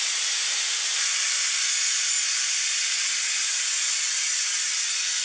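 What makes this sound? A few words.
steam train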